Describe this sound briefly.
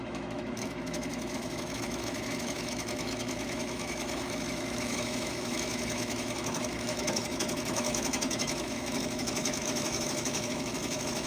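Wood lathe running with a bowl gouge cutting a glued-up blank of mixed hardwoods.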